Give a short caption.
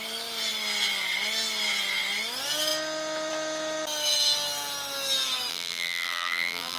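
Circular saw blade of a combination woodworking machine ripping a thick wooden slab: the motor's steady whine sags in pitch each time the blade bogs in the cut and recovers between pushes, over three cuts.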